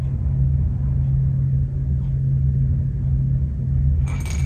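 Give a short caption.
A steady low hum.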